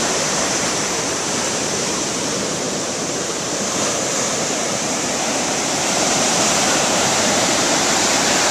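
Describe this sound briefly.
Ocean surf breaking and washing up a sandy beach.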